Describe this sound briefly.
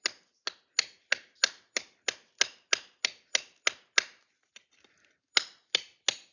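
Spyderco high impact ceramic Mule Team blade chopping into a piece of wood.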